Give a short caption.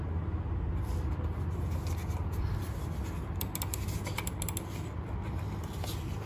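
Scattered light clicks and scratches of a plastic wired computer mouse being handled and turned over in the hands, over a low steady hum.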